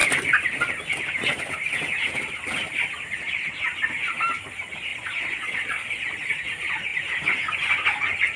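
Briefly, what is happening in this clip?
A large flock of 21-day-old broiler chickens cheeping and clucking without pause, a dense, steady chatter of many birds at once, with a few brief louder moments.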